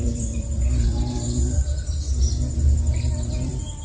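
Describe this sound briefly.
Outdoor ambience of overgrown farmland: a steady high insect drone with birds chirping over it and a low rumble underneath.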